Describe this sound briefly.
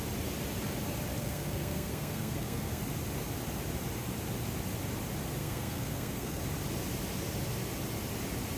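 Steady machinery noise of a yarn-dyeing factory floor: a constant hiss with a low hum underneath, unchanging throughout.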